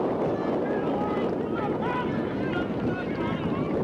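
Wind buffeting the microphone in a steady, loud rumble, with faint distant voices calling out now and then.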